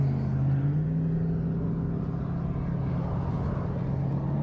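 Sport motorcycle engine idling steadily, its pitch rising slightly about a second in.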